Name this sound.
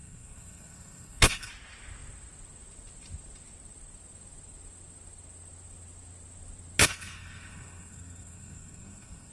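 rifle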